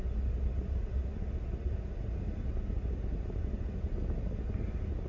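Low, steady rumble of a Ford F-150 pickup heard from inside the cab as it backs up slowly.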